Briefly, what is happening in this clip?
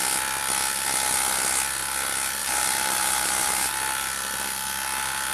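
Makita 12-volt brushless impact driver on its highest speed, hammering without a break as it drives a half-inch, 4-inch lag screw into a log through a socket.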